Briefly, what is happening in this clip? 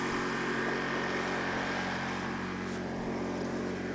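Steady mechanical drone of a running engine or motor, an even low hum with no change in pace.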